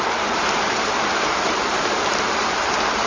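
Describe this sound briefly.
Steady water noise with faint scattered ticks.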